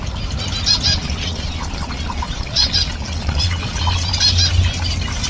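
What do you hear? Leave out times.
Water from a pondless waterfall trickling and splashing steadily over stacked rocks.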